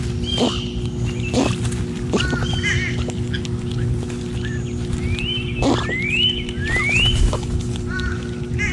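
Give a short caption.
Backyard birds singing and calling: clear whistled notes that rise in pitch, repeated in groups of two or three, with curling calls between them and a few sharp falling notes.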